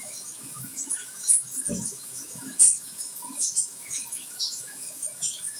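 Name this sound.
water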